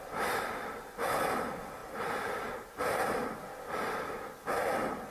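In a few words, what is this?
breathing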